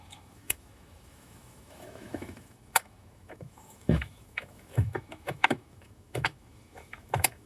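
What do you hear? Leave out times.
Socket ratchet clicking as screws are turned in.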